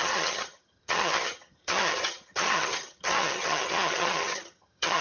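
Breville Blend Active personal blender motor pulsed on and off in about six short bursts, one lasting about a second and a half, its blades chopping a dry digestive biscuit into crumbs.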